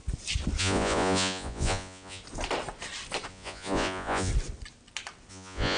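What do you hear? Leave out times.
Recumbent trike drivetrain worked by hand on a repair stand: the chain running and rattling over the sprockets, with irregular clicks as it is shifted into the largest chainring and largest rear cog. In that combination the chain is pulled close to its limit, with the rear derailleur nearly maxed out.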